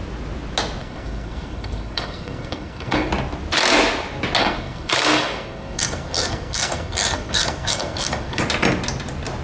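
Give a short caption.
Metal clicks and clatter from hand work on a Honda Cub's rear drive chain and sprocket. A few separate clicks come first.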